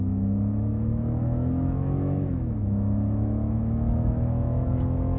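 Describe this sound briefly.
BMW F90 M5's twin-turbo V8 heard from inside the cabin under acceleration.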